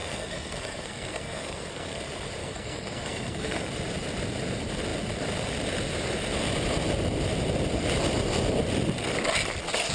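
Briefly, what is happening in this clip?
Rodel sled sliding fast down groomed snow: a steady rushing scrape of runners over the corduroy, with wind on the microphone. It grows louder late on as snow sprays up.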